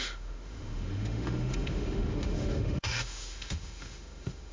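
Car engine heard from inside the cabin, its low note rising in pitch as it pulls away and speeds up; about three seconds in the sound cuts off abruptly and gives way to a steadier, quieter engine hum.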